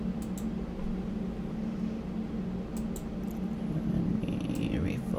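A steady low hum throughout, with a few faint clicks scattered through it.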